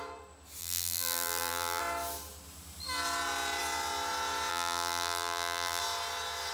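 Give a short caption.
Multi-chime air horn of an SD40-2 diesel locomotive sounding close by: a long blast, a short one.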